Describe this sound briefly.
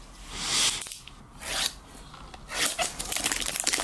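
Cardboard figure box and plastic packaging being handled and opened.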